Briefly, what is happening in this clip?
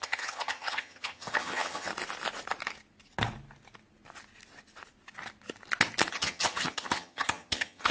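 Kinder Surprise egg foil and plastic wrappers crinkling and tearing as they are peeled and unwrapped by hand, in repeated bursts, with a few sharp clicks.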